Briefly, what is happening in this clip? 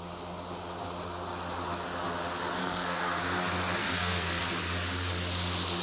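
EGO cordless electric push mower running and cutting grass, a steady motor hum with the hiss of the blade and clippings.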